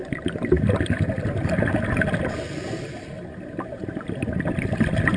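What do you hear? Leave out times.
Scuba regulator breathing heard underwater through a camera housing.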